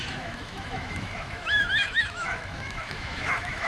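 Whippets waiting in the starting boxes yelping with excitement, a quick run of about three high-pitched yelps about two seconds in.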